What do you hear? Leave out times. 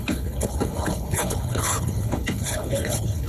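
Knife chopping fish into pieces on a round wooden log block.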